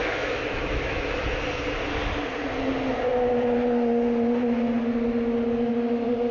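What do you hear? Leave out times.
Airbus A321neo's Pratt & Whitney PW1100G geared turbofans at takeoff power, a steady jet roar with an engine drone.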